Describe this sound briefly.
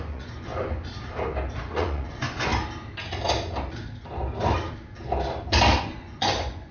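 Irregular metal clinks and knocks of wrenches and threaded pipe fittings being fitted and tightened, as a tee is assembled onto the water heater's gas connection.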